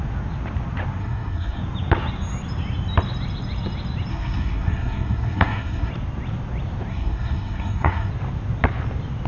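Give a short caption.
A basketball bouncing on an asphalt court.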